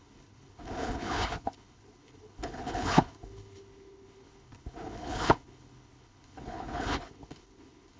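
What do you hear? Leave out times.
Blade cutting through kinetic sand, a crunchy, grainy crackle. A few long crunching passes come first.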